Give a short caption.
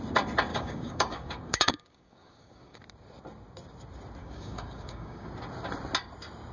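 Scattered metallic clicks and clinks of hand work on a steel mower frame, bolts and tools being handled and fitted, over a steady background hiss.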